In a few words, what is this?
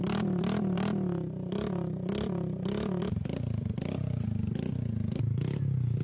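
scooter exhaust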